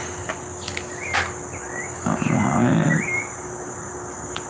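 Steady high-pitched chirring of crickets. A sharp click comes about a second in and another near the end, with a short low murmur of a man's voice around the middle.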